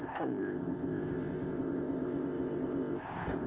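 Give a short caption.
A mobilete moped's small two-stroke engine running under throttle as it is ridden.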